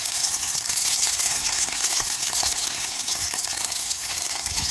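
Two flour-coated gobies deep-frying in a small aluminium saucepan of hot oil. The oil sizzles and crackles steadily around them.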